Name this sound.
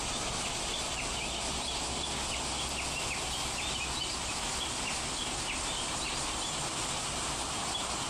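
chirping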